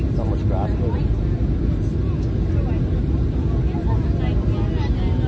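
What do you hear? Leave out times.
Airliner cabin noise during descent on approach: a loud, steady low rumble of the jet engines and airflow with a constant hum, heard from a window seat. Faint, indistinct voices sit underneath.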